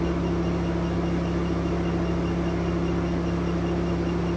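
Triple-wavelength diode laser hair removal machine running with a steady, even hum as its handpiece works over the skin.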